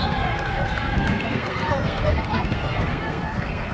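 Many faint, overlapping voices calling and shouting: coaches, players and spectators at a youth flag football game.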